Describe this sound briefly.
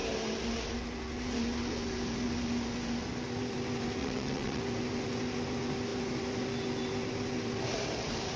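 Steady hum of workshop machinery running.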